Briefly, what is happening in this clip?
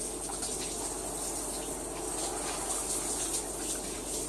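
Shower running: a steady spray of water with scattered splashes and drips.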